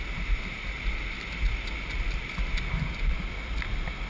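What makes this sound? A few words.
wind noise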